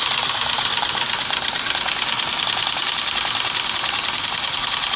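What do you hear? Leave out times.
Scratch-built live-steam model traction engine running in gear: a rapid, even mechanical clatter of its gearing over a steady hiss of steam. It is noisy, as such engines are when running in gear.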